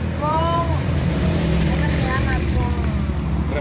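Low rumble of a nearby motor vehicle's engine, swelling about half a second in and easing off near the end, with a few brief spoken words over it.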